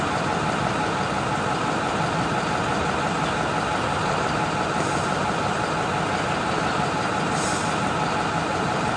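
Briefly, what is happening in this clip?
Heavy vehicle engine idling steadily.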